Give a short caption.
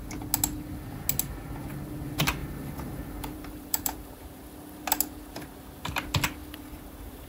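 Key presses on a laptop keyboard entering the hour and minutes in a BIOS time field: about a dozen short, sharp clicks at irregular intervals, some single and some in quick pairs.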